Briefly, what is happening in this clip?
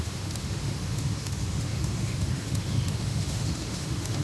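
Crackling log fire ambience: a steady low rumble with scattered small sharp crackles, and a few faint short high chirps.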